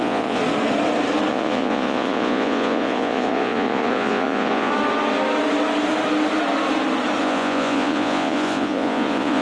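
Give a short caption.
A pack of Legends race cars racing on a dirt oval, their four-cylinder Yamaha motorcycle engines at high revs. The engines drop and climb in pitch again and again as the cars lift into the turns and accelerate out of them.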